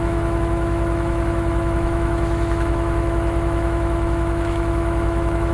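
Steady electrical hum, a mix of several held tones led by a mid-pitched drone, over a faint hiss; it stays unchanged throughout.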